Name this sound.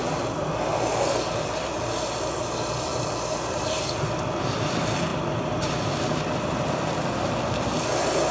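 running water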